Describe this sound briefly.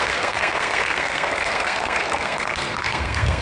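Audience applauding.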